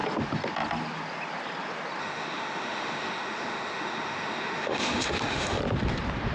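Fishing gear being handled in a kayak: a few sharp clicks and knocks in the first second, then a denser cluster of knocks with a low rumble about five seconds in as the rod is swung back for a cast, all over a steady outdoor hiss.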